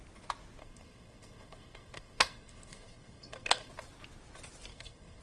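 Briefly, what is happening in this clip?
Scattered sharp metal clicks, taps and scrapes as a small tin-toy friction motor is set down and fitted into a tin-plate toy car body.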